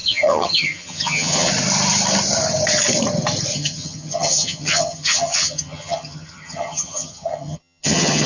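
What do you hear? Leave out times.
Small animal calls: many short, quick high chirps, with a few louder squeals that fall in pitch.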